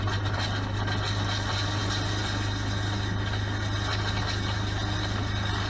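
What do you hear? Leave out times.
RV fresh water pump running with a steady hum while water sputters from the galley faucet and splashes onto the plastic sink cover. The lines are still spitting air as the hot water tank fills.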